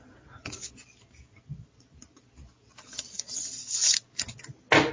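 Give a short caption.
A paper trading card being slid into a plastic card sleeve and rigid plastic holder: two short high scraping hisses, soft ticks between them.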